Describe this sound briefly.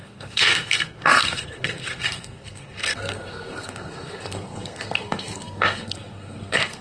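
Pestle (ulekan) grinding and pounding chillies, tomato and garlic in an earthenware mortar (cobek).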